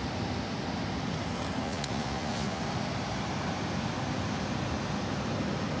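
Steady rushing air noise inside a Boeing 747-400 cockpit on the ground: the air conditioning and equipment cooling fans running, with a faint click about one and a half seconds in.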